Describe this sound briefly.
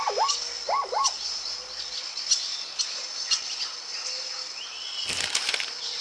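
Zebra calling.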